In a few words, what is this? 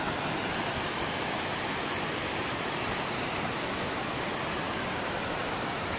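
flowing water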